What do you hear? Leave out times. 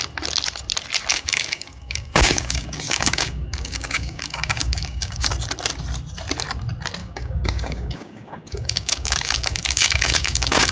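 Foil trading-card pack wrappers crinkling and tearing as packs are ripped open and the cards pulled out, in repeated rustling spells with a few sharp snaps.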